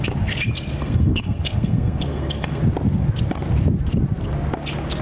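Tennis ball struck back and forth with rackets in quick volley practice: a string of sharp pops, about two a second, over a low background rumble.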